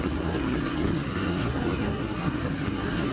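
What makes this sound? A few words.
motorcycle engine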